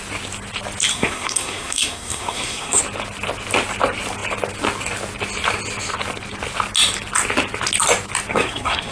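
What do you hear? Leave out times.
Close-miked eating sounds of a person eating mutton curry and rice by hand: chewing, wet mouth smacks and crunchy bites, with fingers working the rice on the plate.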